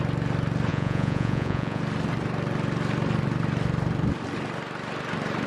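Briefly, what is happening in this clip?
Long-tail boat engine running steadily at speed, a deep drone under a broad hiss.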